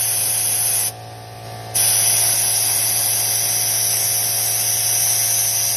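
Compressed air hissing as it is blown through a leaking aircraft brake swivel fitting held under water for a leak check. The hiss stops briefly about half a second in and then resumes, over a steady low hum.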